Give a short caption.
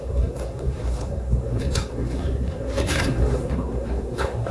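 A person eating boiled beef tendon with fresh herb leaves: chewing with small wet mouth clicks, and a metal spoon clinking and scraping on a stainless steel tray.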